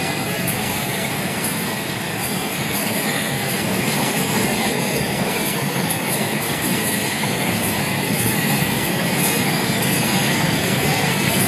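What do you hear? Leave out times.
Double-stack container freight wagons rolling past close by: a steady rumble and clatter of steel wheels on the rails.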